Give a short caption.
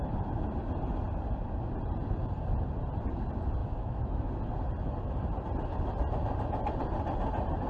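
Freight train of flatcars loaded with containers rolling past close by.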